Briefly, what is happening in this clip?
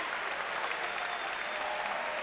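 A large theatre audience applauding steadily and at length, with scattered voices calling out over the clapping.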